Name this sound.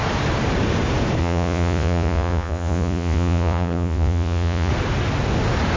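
wind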